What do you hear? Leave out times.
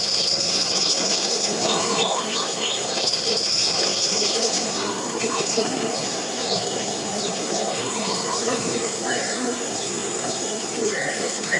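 Tropical insects and birds: a steady high insect drone.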